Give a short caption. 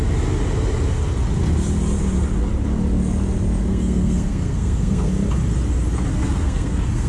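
Street traffic: cars, motorcycles and small vans driving past on a busy road, a loud, steady rumble of engines and tyres.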